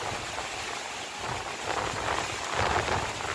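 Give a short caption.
Rough sea breaking along the shore in strong wind: a steady rushing hiss that swells a little now and then, with no clear separate impacts.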